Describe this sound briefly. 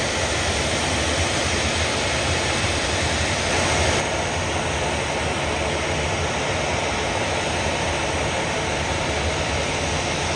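Jet airliner engine noise on an airport apron.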